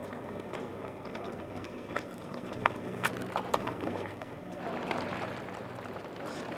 Rotterdam Marathon 2012, right after provision post. Directional mic pointing at the feet of the runners.
Charlois, The Netherlands, 15 April